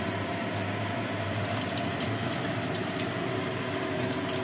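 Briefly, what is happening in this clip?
Salmon head frying in hot oil in a wok: a steady sizzle with scattered spitting crackles, over a faint steady hum.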